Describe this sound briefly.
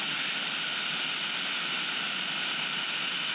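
Steady rush of whitewater rapids in a concrete whitewater channel, growing gradually louder, with a few light knocks.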